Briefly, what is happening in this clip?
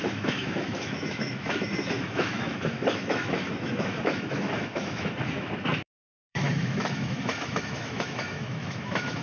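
Passenger train running along the track, a steady rumble with the clickety-clack of wheels over rail joints, heard from beside an open coach window.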